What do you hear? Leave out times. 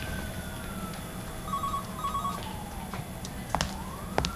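A siren wailing.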